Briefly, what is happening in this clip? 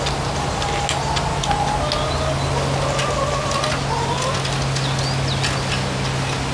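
Metal garden rake working over bare, fine soil to cover broadcast-sown seed, with scattered sharp clicks and ticks.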